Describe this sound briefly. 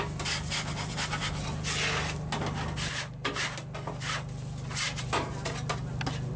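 Metal spatula scraping and chopping across a flat-top griddle in quick, irregular strokes, over a steady low hum.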